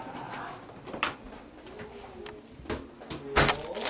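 Front door and carried things knocking as someone comes in: a handful of sharp knocks and clunks, the loudest about three and a half seconds in.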